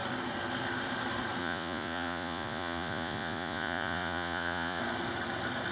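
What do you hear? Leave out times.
Handheld corded electric vibrating massager running steadily, its motor humming as it is pressed against and moved over a face.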